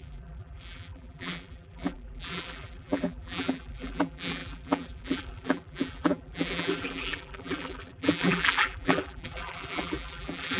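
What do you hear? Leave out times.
Thick slime squeezed and kneaded by hand on a plate: a dense run of sticky crackles, squelches and small air-bubble pops.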